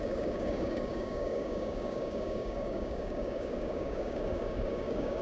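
An electric skateboard riding fast over pavement: steady wind buffeting on the action-camera microphone mixed with wheel rumble on the road, with a faint steady whine underneath.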